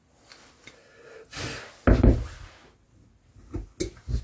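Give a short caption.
Scattered short puffs of breath and light knocks from hand woodcarving work.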